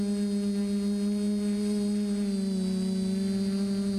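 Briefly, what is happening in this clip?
TBS Discovery clone quadcopter's electric motors and propellers in flight, heard from the camera on board: a loud, steady buzzing hum.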